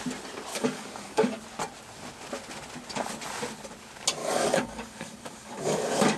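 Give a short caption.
Metal stovepipe sections being handled and fitted onto a small Winnerwell Nomad View wood stove: irregular clanks, knocks and scrapes of sheet metal.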